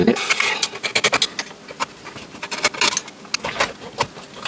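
Screwdriver clicking and scraping on small screws and the sheet-metal chassis of a stereo as its power-supply board is unscrewed and handled, a string of small sharp metallic clicks and taps, the sharpest right at the start and about three seconds in.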